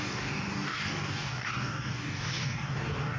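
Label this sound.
engine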